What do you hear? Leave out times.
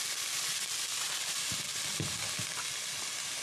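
Chopped onions frying in butter in a cast-iron Dutch pot over charcoal, sizzling steadily while a wooden spoon stirs and scrapes them.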